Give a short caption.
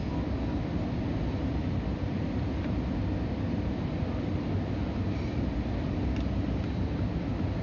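Jet airliner cabin noise during landing: a steady low rumble of engines and airflow.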